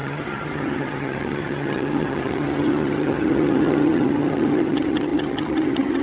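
Two Stuttgart DT8.12 light-rail trains running toward the listener, their running hum growing louder as they approach. From about five seconds in, a quick series of clicks from the wheels on the track joins it.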